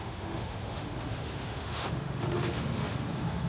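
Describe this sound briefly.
Kitchen knife shaving the skin off a jicama in a few short scraping strokes, over a steady low rumble.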